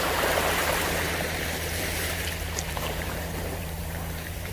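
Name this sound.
ocean waves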